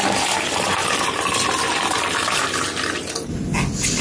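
Blended sweet-potato liquid poured from a glass blender jug through a metal mesh strainer into a watering can: a faint, steady pouring trickle that eases off near the end.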